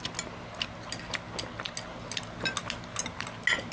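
Chopsticks and utensils clicking and tapping against ceramic plates and rice bowls while people eat, in irregular sharp clicks several times a second, with one louder clack about three and a half seconds in.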